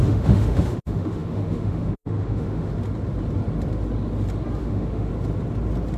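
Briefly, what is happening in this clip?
Steady engine and road noise of a moving car heard from inside it, with a low drone throughout.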